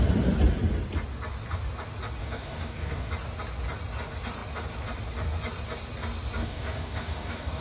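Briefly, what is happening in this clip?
Narrow-gauge train coaches rattling past close by.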